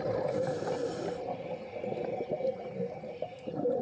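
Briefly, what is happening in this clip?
A scuba diver breathing through a regulator underwater, over a few breaths. Short hisses of inhaled air alternate with longer, louder rushes of exhaled bubbles.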